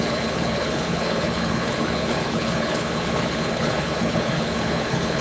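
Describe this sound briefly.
Steady room tone: an even hiss with a low hum, with no handling noise or other events.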